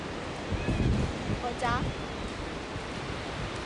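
Steady wash of ocean surf with wind buffeting the phone's microphone in low rumbling gusts, strongest about a second in.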